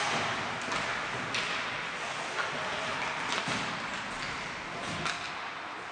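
Ice hockey play: several sharp knocks and thuds from puck, sticks and players hitting the boards, over the steady scrape of skates on the ice.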